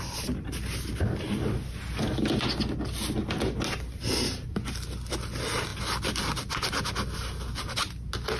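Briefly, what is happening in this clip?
Fingers and a white plastic scraper rubbing and scraping over glued fabric on a hardback book cover, pressing it down so the glue holds. The sound is many quick scratchy strokes in runs, with a few short pauses.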